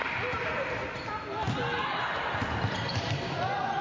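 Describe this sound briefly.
A basketball bouncing on a wooden sports-hall floor during play, with indistinct players' and onlookers' voices, echoing in a large hall.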